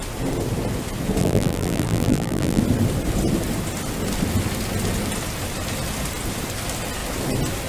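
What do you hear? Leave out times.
Steady rain falling on wet ground, an even hiss of drops.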